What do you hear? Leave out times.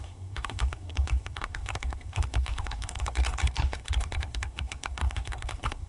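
Continuous fast typing on a Keychron K6 Pro mechanical keyboard with Keychron Red linear switches and PBT double-shot OSA-profile keycaps.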